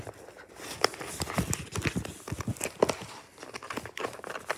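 Cardboard box of a figure set being handled and pried open by hand: scattered short clicks, scrapes and crinkles of card and packaging as it resists opening.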